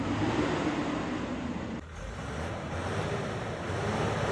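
Heavy diesel truck engines running as the trucks drive slowly over rough off-road ground. The sound changes abruptly about two seconds in, from one truck to a borewell drilling rig truck.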